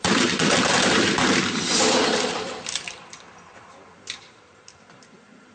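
A volley of black powder pistol shots on a range: several shots go off close together from just under half a second in, ringing and fading over about two seconds. Two faint single sharp sounds follow later.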